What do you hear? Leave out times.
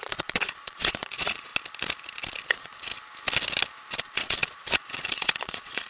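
Hand-work noises on a plastic sled: irregular knocks, clicks and scraping as an aluminium plate is fitted and drilled through with a hand drill.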